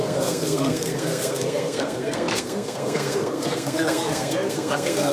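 Many people talking at once in a room, a steady murmur of overlapping voices, with scattered short clicks and rustles.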